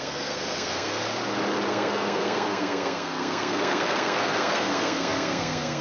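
Airboat engine and caged propeller running, revving up about a second in. It is loudest as the boat passes close by and drops away just before the end.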